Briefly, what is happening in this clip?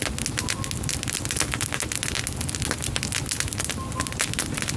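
Small wood campfire crackling, with a dense, irregular run of sharp pops and snaps.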